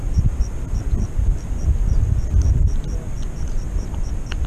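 Crickets chirping in a steady, even rhythm of about three chirps a second, over an uneven low rumble on the microphone, with a few small clicks near the end.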